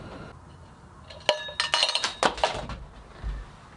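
Hard containers being handled and set down on a wooden workbench: about four sharp clinks around the middle, the first with a brief ring, and a dull thud near the end.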